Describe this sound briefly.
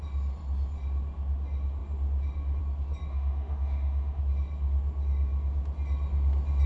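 Metra MP36PH-3S diesel locomotive passing close by.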